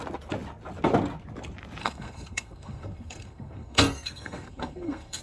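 Irregular metal clanks and knocks from a junked 2005 Chevy Trailblazer wobbling on its makeshift wheel-and-rim supports. The loudest is a ringing metal clang about four seconds in.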